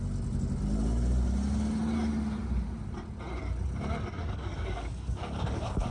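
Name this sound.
car engine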